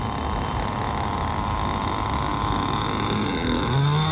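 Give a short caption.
Radio-controlled model speedboat's motor running steadily over the water.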